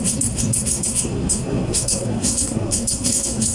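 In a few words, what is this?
scissors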